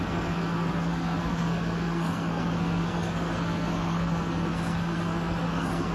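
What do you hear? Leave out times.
Steady low machine hum over an even hiss, with no strokes or knocks standing out.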